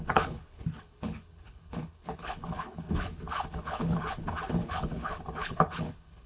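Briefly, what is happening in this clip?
A block of cold, fridge-hardened butter being grated on a hand grater, dusted with flour: repeated rasping strokes.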